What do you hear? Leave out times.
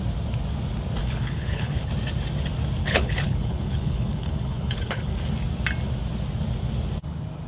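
Campfire crackling, with scattered sharp pops and clicks from burning wood and coals over a steady low rumble.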